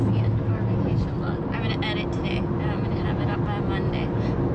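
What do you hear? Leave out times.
Steady road and engine noise inside a moving car's cabin at highway speed, a continuous low rumble, with voices talking over it at times.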